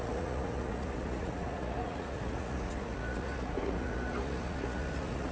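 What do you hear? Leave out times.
John Deere 345 excavator's diesel engine and hydraulics running steadily under working load, heard from inside the operator's cab as the bucket is moved, with a faint steady whine over the engine noise.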